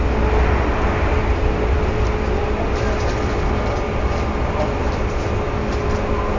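Seibu 2000 series electric train running, heard from inside the car over the floor: a steady low rumble of wheels on rail with a thin steady hum and no change in speed.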